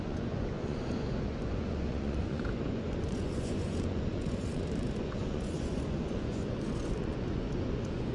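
Steady, unbroken rushing of water pouring over the river weir.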